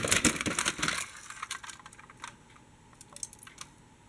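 Plastic toy trams and buses clattering and knocking against each other as a hand rummages through a plastic storage box full of them: a dense run of clicks for about the first second, then scattered single clicks.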